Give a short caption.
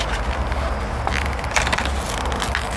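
Plastic packaging crinkling and clicking as it is handled: a dozen or so scattered sharp ticks and crackles over a steady low rumble.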